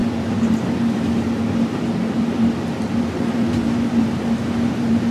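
Cabin running noise of a DCC Doppelmayr Cable Liner people-mover car, a cable-hauled train, travelling along its guideway: a steady hum under even ride noise.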